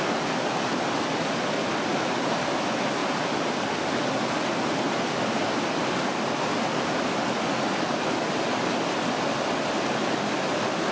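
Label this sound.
waterfall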